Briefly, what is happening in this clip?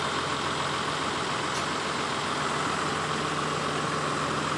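New Holland TM140 tractor's six-cylinder diesel engine idling steadily with a constant low hum.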